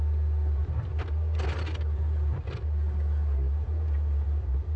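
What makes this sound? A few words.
excavator engine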